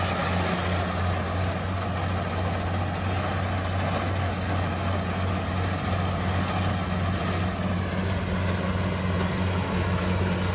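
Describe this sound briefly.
Compact tracked rice combine harvester running steadily while harvesting.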